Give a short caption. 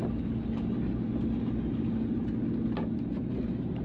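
Corded electric jigsaw cutting a round hole through a plywood panel. It runs in long loud stretches, stopping and starting again a couple of times.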